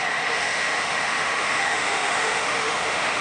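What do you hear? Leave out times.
Large sawmill band saw running and cutting through a log, driven by a stationary engine: steady loud machine noise with a constant high tone.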